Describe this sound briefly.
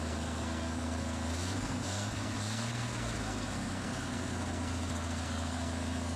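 1955 Chevrolet 6100 truck's straight-six engine idling steadily, freshly running on a rebuilt carburetor and a new fuel pump.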